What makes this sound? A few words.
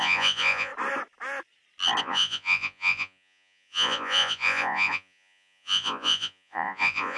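frog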